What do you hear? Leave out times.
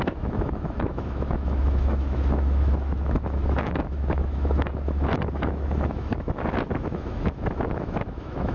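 Wind buffeting the microphone in the open wood bed of a moving 1966 Chevrolet pickup truck, over the truck's road noise and frequent clicks and rattles from the bed. The low wind rumble comes in heavy gusts.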